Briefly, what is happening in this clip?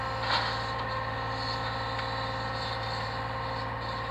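Brick lorry's engine running steadily to power its loader crane's hydraulics while the crane lifts packs of bricks, with a steady whine over a low hum.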